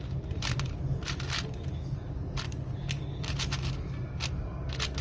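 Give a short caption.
Plastic 4x4 Rubik's cube being turned by hand.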